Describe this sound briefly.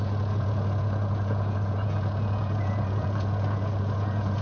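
Twin-tub washing machine's wash motor and newly replaced gearbox turning the pulsator in the empty tub.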